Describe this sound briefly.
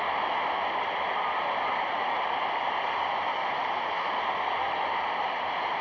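Steady, even rushing noise with no distinct events: the hiss and surface noise of an old newsreel soundtrack.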